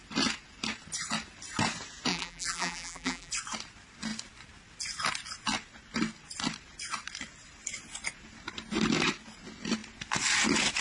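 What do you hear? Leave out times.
Hard clear ice being bitten and chewed.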